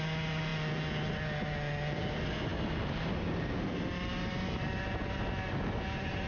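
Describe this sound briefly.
Old IAME two-stroke kart engine at racing speed, its pitch climbing as it accelerates and falling back as it slows for the corners, several times over.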